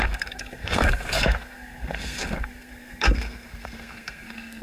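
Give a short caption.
Underwater knocks and thumps on a GoPro housing fixed to a chum pot.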